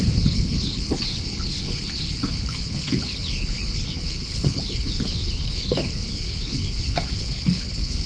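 Small waves lapping and slapping against a boat hull in irregular little clucks, over a low rumble of wind on the water.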